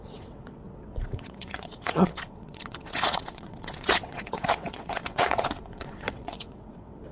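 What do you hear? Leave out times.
A trading-card box and its packs being opened by hand: irregular bursts of crinkling, tearing and tapping of cardboard and wrapper.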